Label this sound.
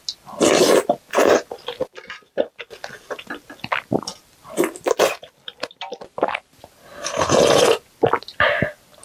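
slurping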